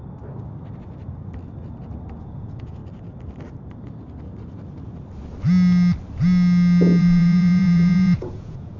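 Smartphone vibrating against a desk for an incoming text message: a short buzz about five and a half seconds in, then a longer buzz of about two seconds. Before it, faint light ticks of a pen writing on paper.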